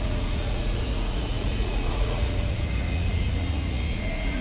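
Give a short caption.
Automatic tube cutting machine running with a steady low hum.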